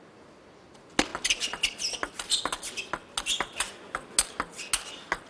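Table tennis rally: the celluloid-type ball clicks sharply off the bats and the table in quick, irregular succession, starting about a second in after a brief quiet.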